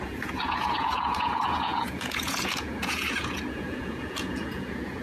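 Stiff activity card being slid out of a stack and placed on a plastic toy: scratchy rustling and sliding with several clicks for a few seconds, then a single sharp click.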